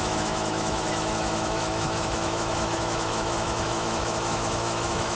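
A 1966 Honda P50's 50cc four-stroke single-cylinder engine running at full throttle near its top speed of just under 30 mph, heard from the rider's seat. The pitch holds steady.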